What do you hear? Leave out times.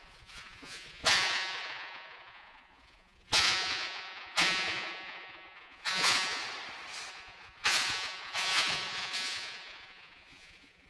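A thin stick repeatedly whacked down on a snake and the tiled floor: about twenty sharp cracks, each ringing out in the bare room.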